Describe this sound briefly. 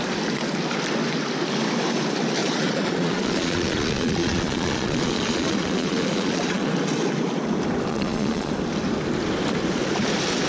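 Surf washing and splashing against the boulders of a rock jetty, with wind buffeting the microphone.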